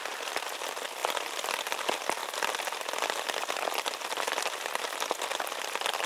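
Steady rain: a dense, even patter of drops striking the tarp and the ground around it.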